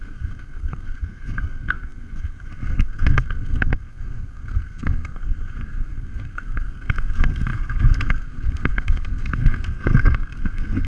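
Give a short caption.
Mountain bike ridden fast down a rough dirt trail: wind rushing over the camera microphone, with a constant rumble and many quick knocks and rattles as the bike jolts over roots and rocks.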